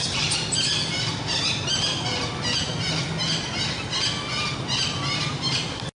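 Baby macaque squealing in a run of short, high-pitched cries, about two or three a second, as it is kept from nursing.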